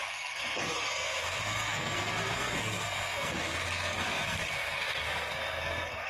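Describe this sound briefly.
Diesel farm tractor engines running near idle.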